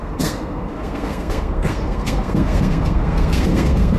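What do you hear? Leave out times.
Inside an ADL Enviro400H MMC hybrid double-decker bus on the move: a steady low drivetrain rumble with scattered rattles from the cabin.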